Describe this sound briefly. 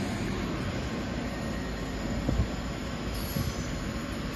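Double-deck TGV high-speed train passing and pulling away, its rumble and wheel noise fading steadily, with a couple of brief knocks along the way.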